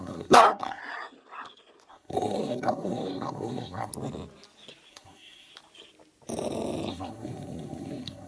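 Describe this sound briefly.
Cavalier King Charles Spaniel growling over his bone in four long, rumbling growls, the low grumbling of a dog guarding a chew from whoever comes near. There are two short, sharp, louder sounds between the growls.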